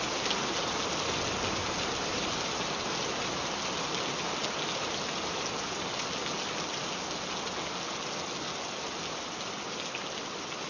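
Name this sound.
rain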